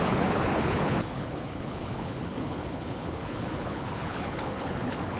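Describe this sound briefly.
Ocean surf breaking and washing over sand and rocks.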